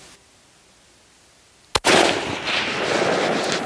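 A single hunting-rifle shot about halfway through, after near silence, followed by a long rolling echo that fades slowly.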